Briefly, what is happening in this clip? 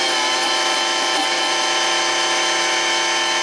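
Thermomix food processor's motor spinning its blade to chop fresh herbs.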